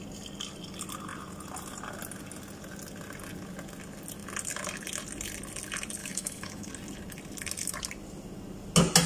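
Herbal tea being poured from a saucepan into a ceramic mug: a faint trickling stream with small irregular splashes. Near the end, two sharp knocks as the pan is set back down on the stove's metal grate.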